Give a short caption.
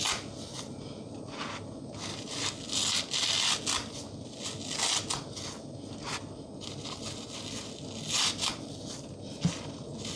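Soapy pink sponge chunks being torn apart by hand: crisp, crackly rips at irregular intervals, some single and some in quick runs of two or three, with quieter squeezing between them.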